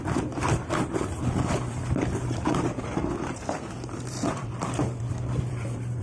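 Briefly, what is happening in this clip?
Paper and corrugated cardboard packaging being torn and crinkled by hand.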